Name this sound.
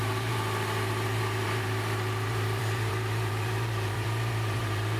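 motorcycle engine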